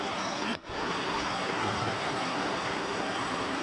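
Steady downtown street traffic noise. About three-quarters of a second in, a single sharp click is followed by a momentary gap in the sound.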